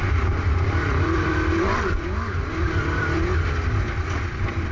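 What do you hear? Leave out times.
A Suzuki 600 motorcycle inline-four engine powering a dune buggy at speed off-road, its revs repeatedly rising and falling as the throttle is worked, over a steady low rumble.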